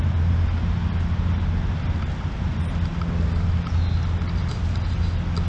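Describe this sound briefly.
Steady low rumble of road traffic.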